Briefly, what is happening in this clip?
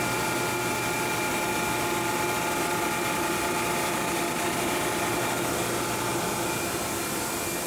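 Steady hum and whir of a powered-up Kitamura MYCENTER 0 vertical machining center standing idle, with several steady tones over the machine noise.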